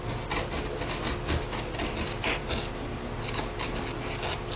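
Kitchen knife slicing through a red onion on a wooden cutting board: a run of faint, irregular cuts and taps of the blade on the board, one sharper tap about halfway through.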